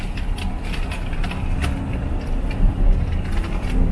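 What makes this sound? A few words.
car interior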